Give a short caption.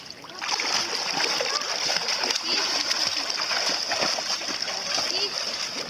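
A child swimming front crawl in a pool, arms and kicking feet splashing the water over and over.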